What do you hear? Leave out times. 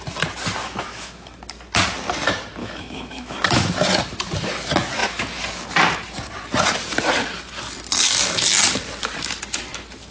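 Cardboard shipping box being opened by hand: packing tape tearing and cardboard scraping and rustling in short, irregular bursts.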